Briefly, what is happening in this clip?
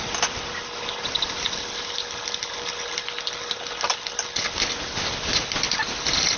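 Rice being stir-fried in a wok: a spatula scrapes and clinks against the pan over sizzling.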